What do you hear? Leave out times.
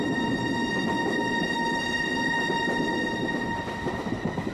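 Passenger train running, a rattling rumble under steady held tones.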